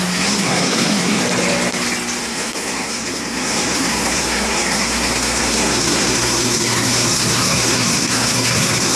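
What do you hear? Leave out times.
Aquaponics system running: a water pump humming steadily under the continuous splash and trickle of circulating water.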